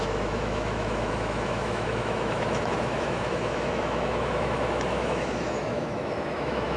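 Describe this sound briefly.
Steady engine and road noise inside the cab of a Scania truck cruising along a highway, with a faint high whine that wavers slowly up and down in pitch.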